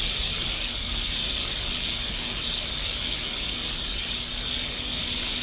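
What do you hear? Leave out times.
Jet ski running at speed on open water: a steady engine drone under wind rushing over the microphone and water hiss from the hull.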